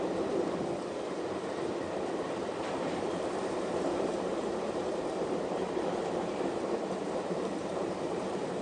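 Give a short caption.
Excursion train rolling along at speed, heard from aboard: a steady rumble of steel wheels on the rails.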